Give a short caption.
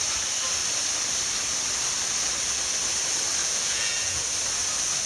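Steady, even rushing noise like falling water.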